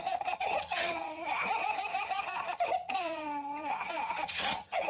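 A baby laughing in a run of short repeated bursts, with one longer, high-pitched squeal of laughter about three seconds in.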